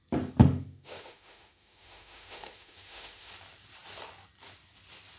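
Two quick thumps about half a second in, then thin plastic bags rustling and crinkling as bagged parcels are handled and pulled out of a cardboard box.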